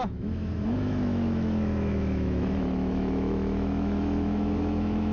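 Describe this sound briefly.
Ducati Streetfighter V4 SP's V4 engine running under way.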